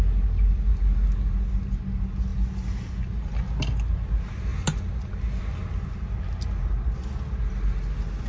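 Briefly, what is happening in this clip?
Close-up chewing and biting of a burrito.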